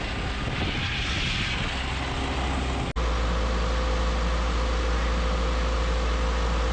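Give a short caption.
Diesel engines of a concrete pump and ready-mix truck running steadily at the pump's hopper while concrete is discharged.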